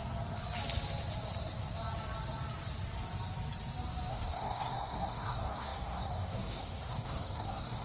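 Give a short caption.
Steady high-pitched chorus of insects droning without a break.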